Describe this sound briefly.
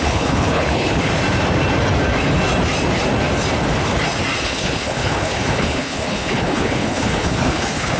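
Freight train of autorack cars rolling past, steel wheels on the rails making a steady, loud rolling noise with thin high squealing tones above it.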